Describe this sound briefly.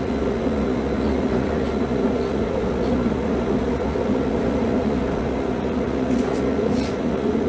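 Rubber-tyred Taipei Metro Wenhu line train running along its elevated concrete guideway: a steady hum of tyres and traction motors with a whine on top.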